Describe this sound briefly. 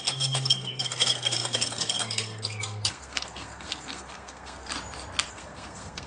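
Metal whisk beating a vinaigrette in a glass bowl, a rapid run of clinks against the glass.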